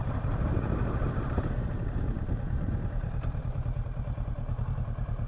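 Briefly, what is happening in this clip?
Kawasaki Versys 650's parallel-twin engine running as the motorcycle is ridden, its pitch rising and falling a few times with the throttle, over a steady rush of wind on the microphone.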